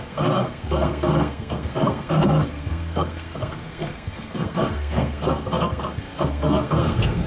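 Small three-cornered needle file rasping in short strokes, about two to three a second, across the threads of a steel auger bit's lead screw, cleaning up the thread track so it will cut into wood.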